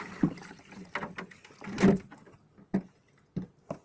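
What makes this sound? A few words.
pouring liquid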